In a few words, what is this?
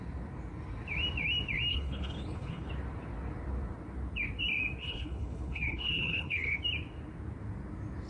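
bird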